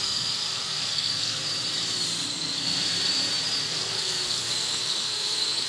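Electric angle grinder running with a homemade sanding disc (sandpaper glued to an old CD), sanding a block of wood. The motor gives a steady high whine over a hiss, dipping slightly in pitch twice.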